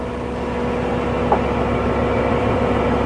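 A fishing boat's engine running steadily under way, a low even hum with a faint click about one and a half seconds in.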